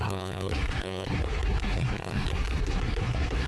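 Wind rushing over the microphone of a moving e-bike, a steady noise with a heavy low rumble and no breaks.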